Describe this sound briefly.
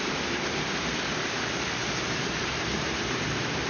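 Several Lionel O-gauge toy trains running on metal three-rail track, their motors and wheels making a steady, even whirring noise.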